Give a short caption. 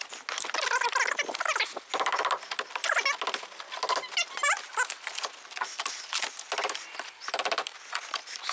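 A mallet tapping a rubber door seal back onto the metal flange of a car's door opening: many quick, light strikes in irregular runs, with short pauses between them.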